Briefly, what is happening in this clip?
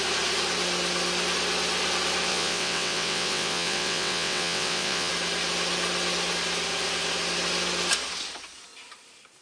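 Mazda Miata's four-cylinder engine idling steadily on a freshly installed Megasquirt plug-and-play ECU running a base map.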